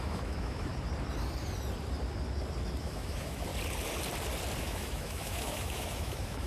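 Steady outdoor wind rumble on the microphone with the wash of the sea on a rocky shore, swelling briefly about three and a half seconds in.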